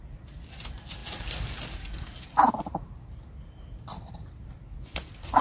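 Two short, loud animal calls about three seconds apart, each dropping in pitch, one a little before the middle and one near the end. A rustling hiss comes before the first call.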